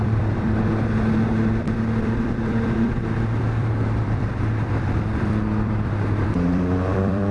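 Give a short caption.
Yamaha XSR900's three-cylinder engine running through an aftermarket Orion exhaust, holding steady revs while riding.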